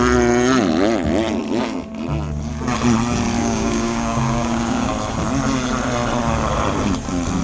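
Chainsaw engine revving up and down, then running steadily from about two and a half seconds in as it cuts into a dead tree trunk.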